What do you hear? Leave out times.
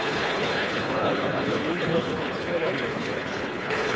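Railway station ambience.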